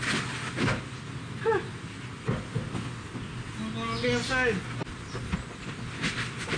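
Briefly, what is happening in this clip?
Lumber knocking and clattering against wooden stud framing as a long rafter board is worked into place, with scattered sharp knocks throughout.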